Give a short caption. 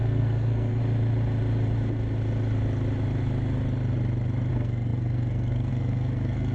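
Yamaha Bear Tracker 250 quad's single-cylinder four-stroke engine running steadily under load as it climbs a gravel track, heard from on board the machine.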